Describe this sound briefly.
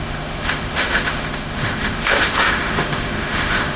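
A few light clicks and taps of a Bearded Collie puppy's paws moving about the floor.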